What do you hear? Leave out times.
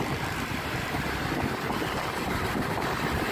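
Wind buffeting the microphone over the engine and tyre noise of a moving motor scooter, rough and uneven throughout.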